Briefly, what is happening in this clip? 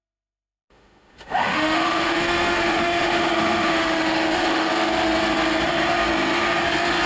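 Hoover Platinum cordless stick vacuum running steadily with a whining motor hum.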